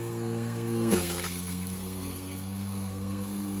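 Greenworks 20-inch 12-amp corded electric lawnmower running with a steady motor hum. About a second in, a brief burst of noise comes and the hum drops to a lower pitch, then holds steady.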